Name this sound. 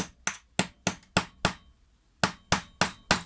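hammer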